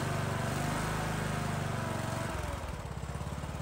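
Kohler Courage 19 HP lawn tractor engine running with a freshly cleaned carburetor and its mixture screw set half a turn out. It speeds up at the start, holds for about two and a half seconds, then drops back to a steady idle without hunting.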